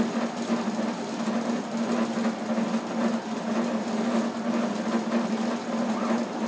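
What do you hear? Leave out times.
CoreXY 3D printer printing: its stepper motors whir and buzz in changing patterns as the print head moves, over a steady hum.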